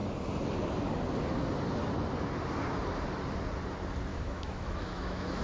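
Steady beachfront ambience of surf and passing road traffic, with wind noise on the microphone.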